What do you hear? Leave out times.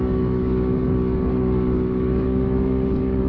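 2018 Can-Am Renegade XMR 1000R's V-twin engine running through an SLG Sniper Series slip-on exhaust.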